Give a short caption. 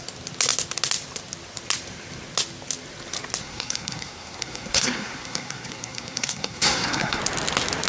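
Wood campfire crackling with many sharp pops.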